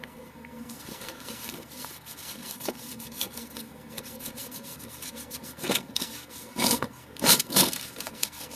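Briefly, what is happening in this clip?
A cloth rubs and wipes over the metal chassis of a floppy disk drive in irregular strokes.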